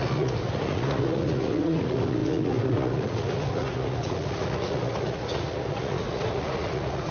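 Steady rumble and rattle of a moving vehicle heard from inside, with a faint wavering whine in the first few seconds.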